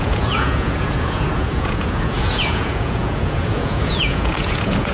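Three short, high animal squeaks, each falling in pitch, spaced a second or two apart, over a steady low rumble; two light clicks near the end.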